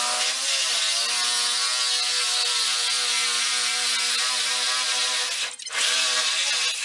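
Corded reciprocating saw running and cutting through a walk-in refrigerator wall panel, a steady buzzing whine that stops briefly about five seconds in, starts again and stops just before the end.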